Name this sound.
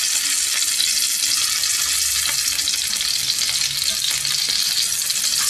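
frying fish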